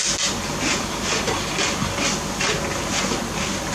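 A raw celery stalk bitten off with a loud crunch right at the start, then chewed with softer crunches about twice a second.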